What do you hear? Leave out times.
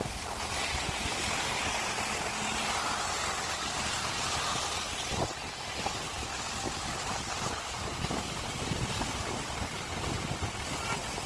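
Steady outdoor wind and road-traffic noise, with no clear single source.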